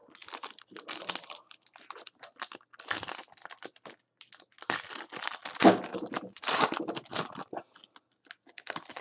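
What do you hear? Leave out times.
A foil-wrapped trading card pack and its box being torn open and handled by hand: irregular crinkling and tearing of the wrapper, in clusters of crackles.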